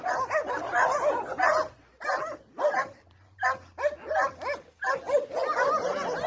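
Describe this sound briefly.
Several dogs barking and yipping at once in a dense, overlapping din.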